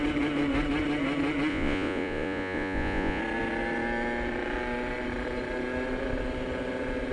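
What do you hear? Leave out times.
Yamaha RX-King two-stroke single-cylinder motorcycle engine under way.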